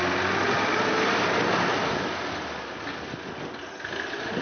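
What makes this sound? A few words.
vintage car engine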